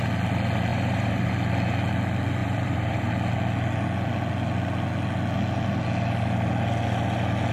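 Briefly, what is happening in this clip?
New Holland 8060 combine harvester running steadily while cutting and threshing rice: its diesel engine holds a constant low note under a dense, even clatter of machinery.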